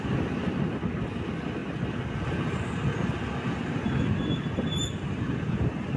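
Loud, steady rushing of wind and road noise on a microphone carried on a moving motorbike. It cuts off suddenly at the end.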